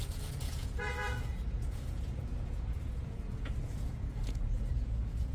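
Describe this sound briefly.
Steady low rumble of street traffic.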